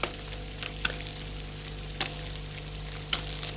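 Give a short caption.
Crackle and hum of an old optical film soundtrack: a steady low hum and hiss with scattered sharp clicks and pops at irregular intervals.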